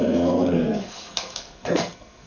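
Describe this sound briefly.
Alaskan malamute 'talking'.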